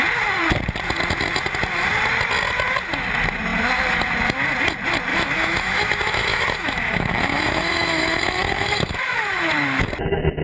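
Small two-stroke nitro glow engine of an Intech BR-5 1/8-scale off-road buggy, revving up and easing off again and again through a lap, heard from an onboard camera with wind and dirt noise. Near the end the sound changes abruptly to a duller, muffled one.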